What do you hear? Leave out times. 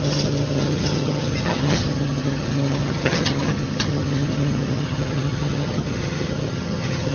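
JCB backhoe loader's diesel engine running steadily as the backhoe digs and loads soil, heard from the operator's cab.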